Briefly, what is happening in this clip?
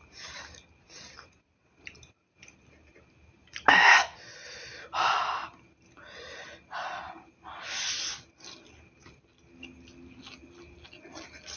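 A person eating instant fried noodles: wet chewing and mouth smacks.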